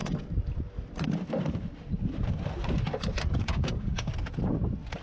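Scattered knocks, taps and rustles of a flathead being gripped in a towel and lifted out of a landing net on a boat deck. The clicks come thickest about three to four seconds in.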